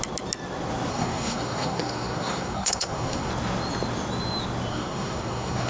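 Loading a muzzleloading rifle at the muzzle: a quick run of four light, sharp taps just after the start, then a louder double tap about two and a half seconds in, from the powder measure, patch and short starter against the barrel. Faint bird chirps sound in the background.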